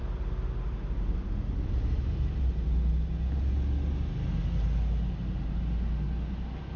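Low rumble of passing road traffic in a city street, swelling through the middle and easing off near the end.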